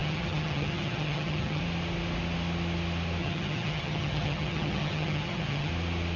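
Steady cockpit drone of a DHC-6 Twin Otter's twin Pratt & Whitney PT6A turboprops and propellers in cruise on approach: an even low hum under a wide hiss.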